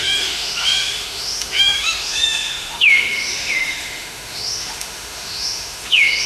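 Forest birds calling: repeated high whistled calls from several birds, overlapping. The loudest are two clear whistles, about three seconds apart, that sweep down in pitch and then hold.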